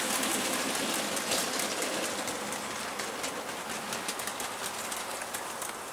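OO gauge model freight train of slate-loaded wagons running on track, a rapid, irregular clicking of wheels over the rails and rail joints that fades steadily as the train goes into the tunnel.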